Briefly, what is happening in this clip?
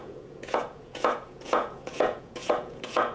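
Chef's knife slicing an onion on a wooden cutting board: about ten sharp knife strokes through the onion onto the board.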